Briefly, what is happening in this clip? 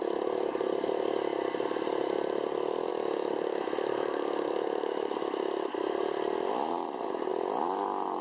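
RC model airplane engines droning steadily overhead.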